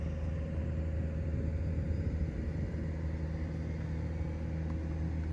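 An engine running steadily, a low drone made of several unchanging hums.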